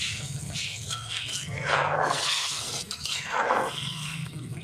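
Prawn curry bubbling in a black kadai while a spatula stirs and scrapes through it in several rough bursts, over a steady low hum.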